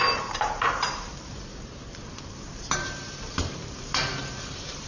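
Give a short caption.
Metal ladle knocking and scraping against a cooking pot while stirring diced cucumber and tomato into spice paste frying in oil, over a steady sizzle.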